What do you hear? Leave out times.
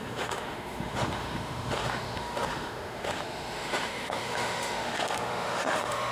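Steady electrical buzz from the equipment of a fenced radio antenna site, several steady tones sounding at once, with scattered short clicks over it.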